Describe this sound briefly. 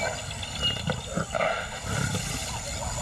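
Lion growling and roaring in rough, irregular bursts.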